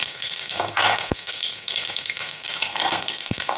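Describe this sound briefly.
Mustard seeds and urad dal frying in hot coconut oil with curry leaves: a steady sizzle full of sharp crackles and pops as the mustard seeds splutter, the tempering stage of the dish.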